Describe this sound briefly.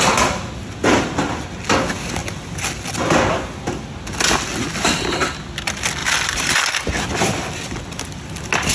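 Plastic foam wrapping and film packaging rustling and crinkling in irregular bursts as it is pulled off and handled.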